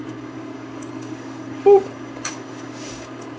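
A steady low background hum, broken about two seconds in by one short, loud "boop", followed by a faint click.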